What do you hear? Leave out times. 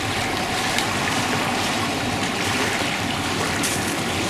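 Small waves lapping at a pebble lakeshore: a steady wash of water with faint small splashes against the stones.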